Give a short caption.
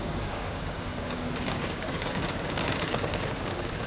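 Street ambience: a steady rumble of traffic.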